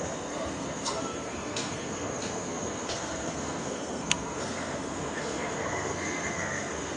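Steady high-pitched insect drone, like crickets, over outdoor background noise, with a few sharp clicks, the sharpest about four seconds in, and faint bird chirps near the end.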